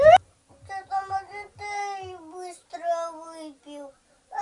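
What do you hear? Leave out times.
A young child's voice: two loud warbling vocal sounds with the pitch swinging up and down.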